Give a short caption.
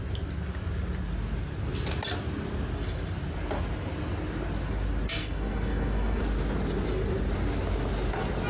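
Metal utensils clinking against an enamel mug and steel cookware.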